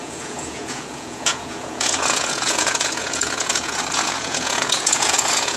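Hexbug Nano vibrating robot bugs switched on and buzzing as they rattle along the plastic raceway track, starting suddenly about two seconds in after a single click.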